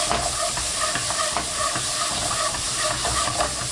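Diced onion and green pepper sizzling in hot oil in a nonstick wok while a plastic slotted spoon stirs them, scraping and knocking lightly against the pan. The last knock is the sharpest, just before the end.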